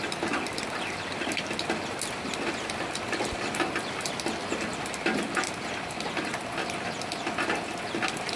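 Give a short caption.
Light rain falling on leaves: a steady hiss dotted with many separate drops pattering and clicking irregularly.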